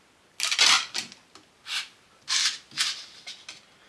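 Two 3D-printed parts being pried off a 3D printer's build plate: a handful of short scraping snaps and rustles, the loudest about a second in.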